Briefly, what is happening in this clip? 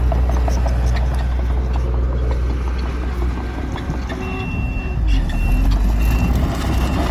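Diesel engines of heavy earthmoving machinery running with a deep, steady rumble.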